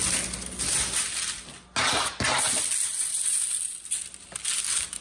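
Tissue paper rustling and crinkling in irregular bursts as it is folded around stretched canvases.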